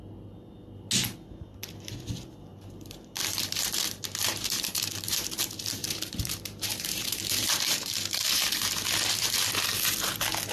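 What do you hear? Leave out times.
Clear cellophane wrappers crinkling and crackling as they are pulled off swirl lollipops by hand, in two long bouts with a lull between them. A single sharp click sounds in the lull.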